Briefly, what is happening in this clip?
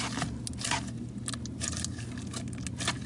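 Hands pressing, stretching and squishing a thick pastel-pink slime, giving sticky crackles and small pops.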